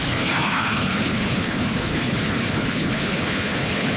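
Ocean surf breaking on the beach, a steady, unbroken rush of noise, with wind rumbling on the microphone.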